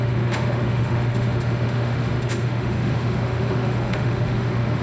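Steady low mechanical hum with a few short, light metallic clicks of a wrench working on a brake-line fitting.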